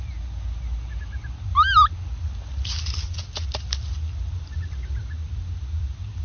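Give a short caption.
Outdoor ambience over a steady low rumble.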